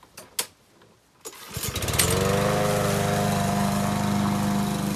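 Yard Machines walk-behind mower's small engine starting. A few clicks come first, then it catches about two seconds in and runs steadily, with the newly repaired safety bail bar held down.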